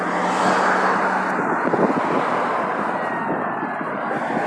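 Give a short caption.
Road traffic: cars and a pickup truck passing close by on a busy road, giving a steady wash of tyre and engine noise.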